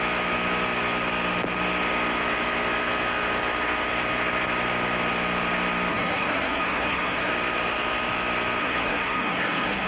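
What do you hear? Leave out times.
Steady hum and hiss with several fixed tones, broken by a few short clicks.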